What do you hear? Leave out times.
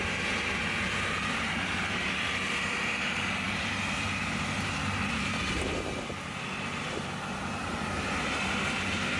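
Claas Lexion 760 TT combine harvester running under load while harvesting maize with its nine-row Geringhoff corn header.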